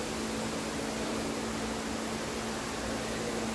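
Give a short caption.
Steady mechanical hum and rushing air inside a Miami Metromover people-mover car, with one constant low tone running under it.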